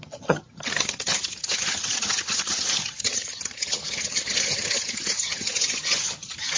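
Plastic packaging of a hotcake mix crinkling as it is handled, a continuous crackling, with one sharp knock about half a second in.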